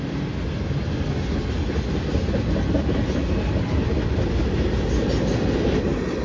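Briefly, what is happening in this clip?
Freight cars of a Union Pacific manifest train rolling past at close range: a steady rumble of steel wheels on the rails, with clacking as the wheels cross the joints of the grade crossing.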